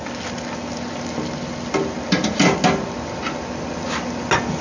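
Hot oil sizzling in a deep fryer as a wire fry basket of fried catfish is lifted out and tipped onto a glass dish, with a quick cluster of metal clanks about two and a half seconds in and one more knock near the end. A steady electric hum from an ice cream maker runs underneath.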